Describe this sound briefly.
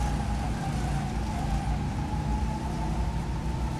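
Go-kart driving around an indoor track, heard from on board: a motor whine that rises and falls in pitch as the kart speeds up and slows through the turns, over a steady rumble of tyres and wind.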